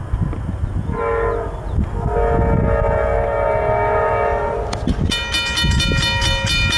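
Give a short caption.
Amtrak diesel locomotive horns sounding several long multi-note chord blasts as trains approach a grade crossing.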